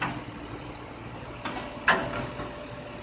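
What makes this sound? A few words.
garbage truck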